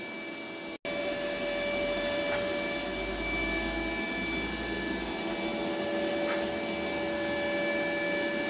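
A steady machine hum with constant high whining tones, broken by a very short gap about a second in.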